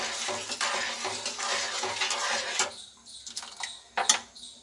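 A spoon stirring and scraping thickening milk custard in a pan for about three seconds as the added sugar dissolves. It gets quieter, then gives one sharp clink against the pan about four seconds in.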